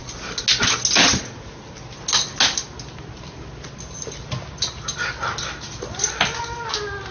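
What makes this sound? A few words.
pet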